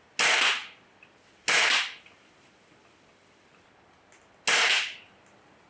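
Three shots from a .22 break-barrel air rifle, each a sharp report that fades quickly. The first two come about a second apart, the third a few seconds later.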